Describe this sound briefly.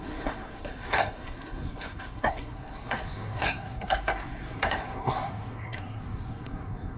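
Scattered small clicks and scrapes of hands working a utility knife and electrical cable at a plastic junction box, with birds chirping faintly in the background.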